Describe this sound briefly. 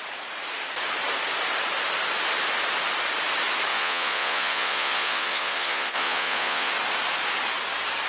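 Ocean surf: a steady rush of waves breaking and washing over rocks and sand. Its level and tone change abruptly several times.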